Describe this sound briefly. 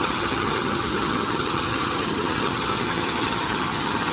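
Tractor engine running steadily under load, mixed with the continuous mechanical clatter of a tractor-mounted reaper binder cutting and binding wheat.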